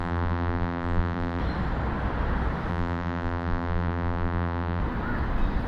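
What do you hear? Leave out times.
Outdoor city street ambience.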